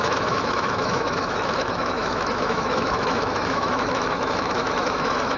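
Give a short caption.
KTM 1050 motorcycle's V-twin engine running steadily, with no marked revving or gear changes.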